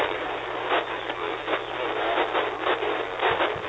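Narrowband FM audio from a 162.4 MHz weather radio broadcast, demodulated by an RTL-SDR dongle in SDR#, heard as a harsh, crackling, telephone-narrow hiss. It sounds distorted because the receiver is slightly off frequency, as an uncalibrated dongle without a TCXO needs a ppm correction. The sound cuts off just before the end.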